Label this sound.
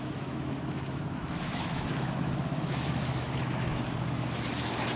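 motorboat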